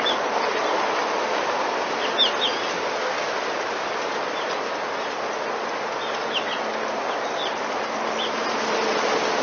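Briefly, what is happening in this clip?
Wind rustling through bamboo leaves in a steady, even rush, with small birds giving short high chirps now and then.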